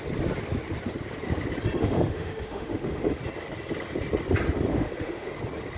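Passenger train running, heard from on board: a steady rumble of the coaches with irregular clatter and knocks of the wheels on the rails.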